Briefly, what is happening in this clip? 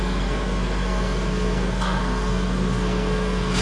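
Kubota SVL75 compact track loader's diesel engine running steadily.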